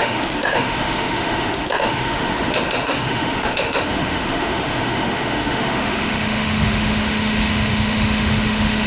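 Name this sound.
cooling fan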